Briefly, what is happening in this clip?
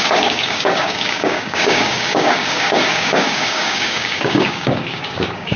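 Sliced onions and whole spices frying in hot oil in a kadhai, sizzling loudly with frequent crackles and pops.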